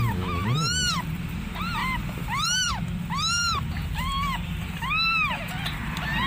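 Newborn kittens mewing: a string of short, high-pitched squeaks that rise and fall, about one or two a second, some close together as if from more than one kitten.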